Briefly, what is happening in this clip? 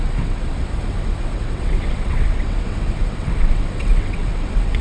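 Wind rumbling on the microphone, with scattered clicks and knocks as a salmon is handled in a landing net in a kayak.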